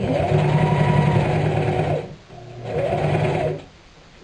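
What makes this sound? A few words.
sewing machine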